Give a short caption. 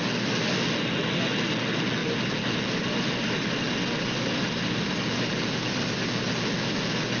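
Shortwave AM reception on 17530 kHz in a deep fade: steady static hiss from the receiver, with the Voice of America programme lost under the noise.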